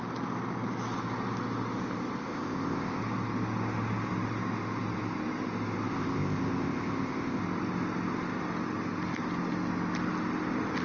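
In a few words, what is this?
tractor engine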